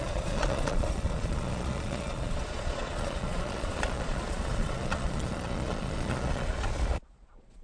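Kick-sled running over a packed-snow road behind four huskies: a steady rushing scrape of the runners with wind rumbling on the microphone and scattered light clicks. It cuts off suddenly near the end.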